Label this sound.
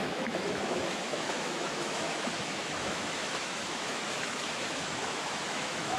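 waterfall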